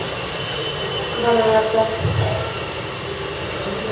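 A person's voice, brief and indistinct, about one and a half to two seconds in, over steady background hiss.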